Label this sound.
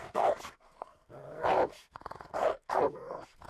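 bear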